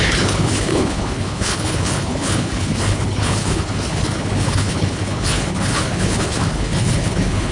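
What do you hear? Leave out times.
Felt-tip pen writing on paper: faint, irregular scratchy strokes as letters are drawn.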